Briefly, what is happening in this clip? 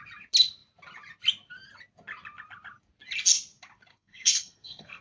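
Budgerigars chirping and chattering.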